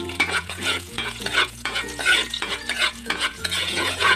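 Chopped garlic sizzling in hot oil in a large metal wok, stirred with a metal spatula: rapid, repeated scrapes of the spatula on the pan over a steady frying sizzle.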